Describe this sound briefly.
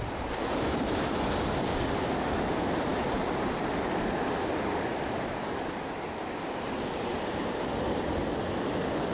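Ocean surf breaking and washing over a rocky jetty, swelling and ebbing as each wave comes in, with wind buffeting the microphone.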